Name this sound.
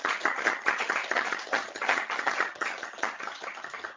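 applause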